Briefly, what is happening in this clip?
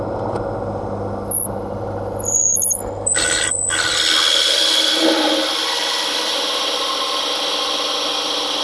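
A drill press running with a circle cutter spinning, cutting a round groove into a wooden board.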